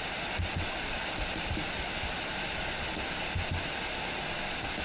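Scattered faint clicks and taps of a computer mouse and keyboard keys over a steady low hiss.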